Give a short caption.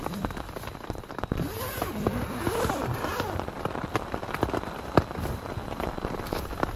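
Rain pattering on a tent's nylon fly and tarp: a steady patter of many small drops.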